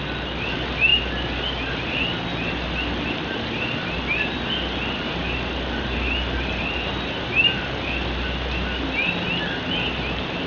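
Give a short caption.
Chorus of Puerto Rican coquí frogs: many overlapping short, high chirping calls over a steady background hiss.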